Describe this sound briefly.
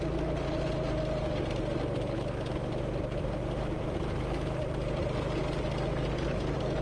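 A go-kart's Predator 212cc single-cylinder four-stroke engine running at a steady high speed, heard from the driver's seat as the kart drives on grass and dirt. The pitch stays nearly constant throughout.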